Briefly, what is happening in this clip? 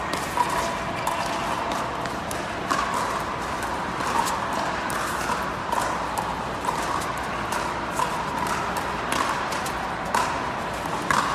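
Pickleball paddles striking a plastic ball in a rally, a run of sharp pops at irregular intervals, over the steady background noise of a large indoor hall.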